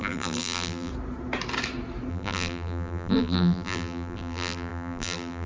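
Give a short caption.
Crunching and chewing of a guacamole-dipped tortilla chip close to the microphone.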